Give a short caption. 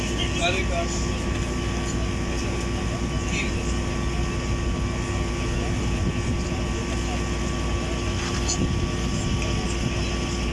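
Steady low drone of a cruise boat's engine running, with faint voices in the background.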